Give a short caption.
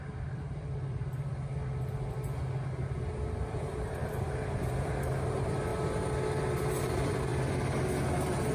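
Train at a railway crossing, a loud steady low engine-like sound that grows gradually louder as it approaches.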